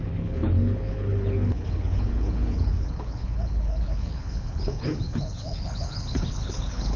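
An SUV's engine running as it rolls up on gravel, its steady hum stopping about one and a half seconds in. Birds chirp throughout, and near the end the driver's door is opened.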